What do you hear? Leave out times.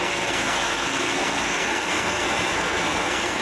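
Forage chopper with a roller feed and six blades, driven by a 6.5 hp petrol engine, running steadily while green corn stalks are fed in and chopped. The engine and cutting blades make a steady, loud drone.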